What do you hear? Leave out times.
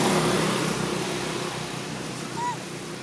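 A motor vehicle passing.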